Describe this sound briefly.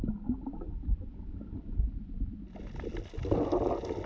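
Muffled underwater rumble and gurgling heard through a submerged camera.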